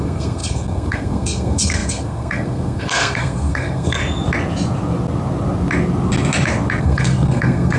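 Small sharp plastic clicks of LEGO pieces being handled and knocked about. They come irregularly at first, the loudest about two and a half seconds in, then speed up to about three ticks a second near the end.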